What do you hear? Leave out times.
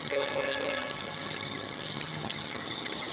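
Steady, high-pitched insect drone in roadside vegetation.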